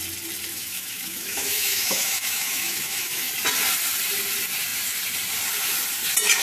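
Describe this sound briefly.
Boiled eggs and potato pieces sizzling in hot oil in an aluminium kadai, with a metal spatula scraping and clicking against the pan as they are stirred.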